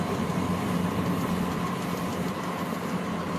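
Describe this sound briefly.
Kubota rice combine harvester running steadily as it cuts and threshes ripe rice: a constant engine sound with a steady low hum and a steady high tone over it.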